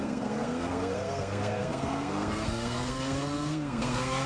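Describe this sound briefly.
Two-stroke dirt bike engines accelerating up through the gears, the pitch climbing and dropping back at each of several shifts, with wind noise on the microphone.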